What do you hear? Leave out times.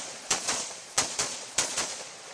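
Competition gunfire.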